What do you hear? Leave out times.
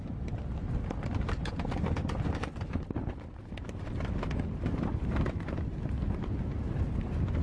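Storm wind buffeting a car rooftop tent, the fabric flapping and clattering rapidly, with wind hitting the microphone.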